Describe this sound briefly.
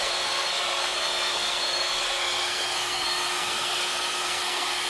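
Router spindle of a Warthog CNC lathe running at speed.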